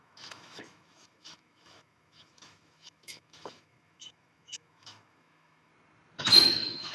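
Scattered light clicks and taps, then a loud clattering knock with a brief high metallic ring near the end.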